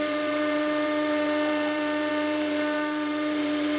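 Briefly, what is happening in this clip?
A power tool motor running at one steady speed: a constant whine over a hiss.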